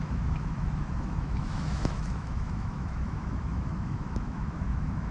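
Wind rumbling and buffeting on the microphone over a steady outdoor background.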